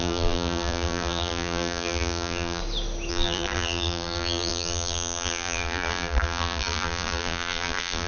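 Small birds chirping in the forest over a low steady hum; from about six seconds in, a small shovel scrapes and chops into the soil, a run of short knocks.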